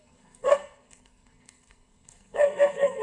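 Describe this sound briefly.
Dogs barking.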